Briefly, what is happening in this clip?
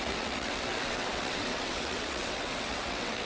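Steady, even rushing noise of an indoor velodrome during a track race, with no single sound standing out.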